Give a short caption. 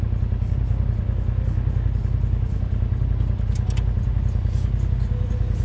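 Polaris RZR side-by-side running steadily while driving over sand, heard from on board as a constant deep rumble.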